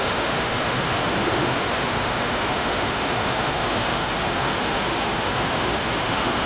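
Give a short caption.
Steady din of sawmill machinery running: a Morgan board edger with boards being fed through it, alongside a Wood-Mizer LT50 band sawmill.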